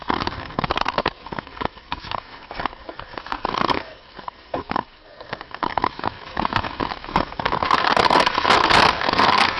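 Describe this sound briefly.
Mountain bike running fast down a rough dirt forest trail, heard from a camera carried on the ride: a dense, continuous run of crackling clicks, rattles and knocks from the bumpy ground.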